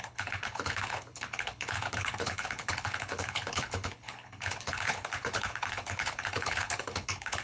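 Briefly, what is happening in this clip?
Fast, continuous typing on an Apple Extended Keyboard II with salmon Alps SKCM switches and Apple Alps keycaps: a dense stream of key clicks, broken by a few brief pauses.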